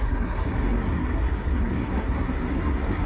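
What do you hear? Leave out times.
Passenger train running with a steady low rumble and a constant hiss.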